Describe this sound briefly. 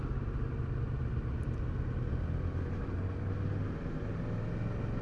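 Kawasaki Versys 650's parallel-twin engine running as the bike rides along, heard from on board with road and wind noise. The engine note rises and falls several times.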